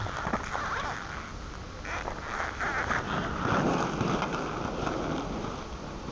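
Inline skates rolling and striding on rough asphalt, faint, growing louder as the skater passes close by about four seconds in, then fading as the skater moves away.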